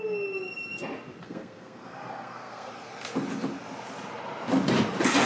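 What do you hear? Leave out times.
Kintetsu 1031 series train braking into a station.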